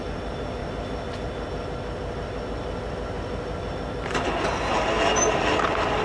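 Railroad crossing timing out: about four seconds in, the Invensys Rail gate mechanisms start raising the gate arms, and a steady low hum gives way to a louder rush of mechanical noise with a few sharp clicks.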